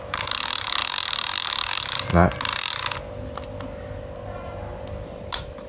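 Plastic-bodied size-1000 spinning fishing reel cranked by its handle: a rapid ratcheting clatter of gears and pawl for about two seconds, then a shorter burst after a brief pause. A single sharp click follows near the end.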